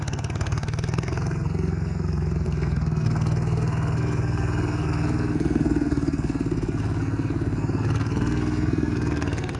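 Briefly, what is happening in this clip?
Yanmar TF150 single-cylinder diesel engine on a two-wheel walking tractor, running steadily as it pulls the machine through sand.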